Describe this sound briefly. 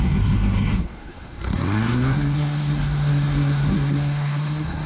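Small diesel farm tractor engine running under load while ploughing.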